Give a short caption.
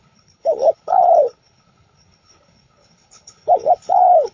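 Spotted dove cooing.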